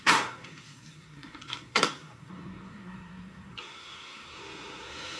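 Two sharp knocks as a robot vacuum is handled, then a low steady motor hum. About two-thirds of the way through it gives way to a different steady hiss that slowly grows louder.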